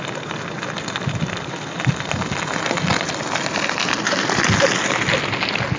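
Bicycle tyres crunching over a gravel track as a mountain bike passes close, growing louder to a peak around three and a half to four and a half seconds in, with scattered crunching steps of runners on the gravel.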